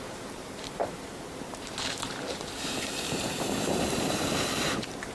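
A person blowing steadily into a small wood-burning camp stove for about three seconds, feeding air to a smouldering fire of wet wood so that it flares back into flame; the blowing stops abruptly near the end. A single small click comes about a second in.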